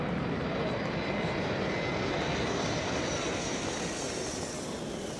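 Steady, loud rushing aircraft-engine noise with a faint high whine slowly rising, easing off near the end.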